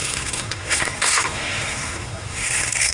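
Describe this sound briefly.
Small scissors snipping through red cardstock in several short cuts, cutting away the corners of a scored paper square.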